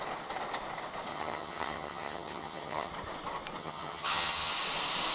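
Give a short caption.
Geared Shay steam locomotives passing close by.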